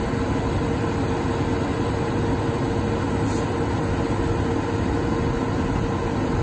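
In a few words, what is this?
crane engine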